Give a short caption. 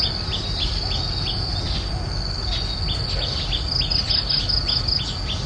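Forest insects shrilling in a steady high-pitched drone.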